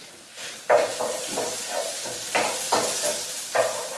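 Garlic and spring onions sizzling in rapeseed oil in a frying pan, starting about a second in, with repeated scraping strokes as they are stirred around the pan.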